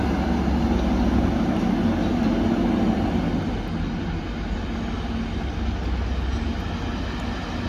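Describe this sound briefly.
Diesel engines of backhoe loaders and a dump truck running under work, a steady heavy rumble with a few sharp knocks.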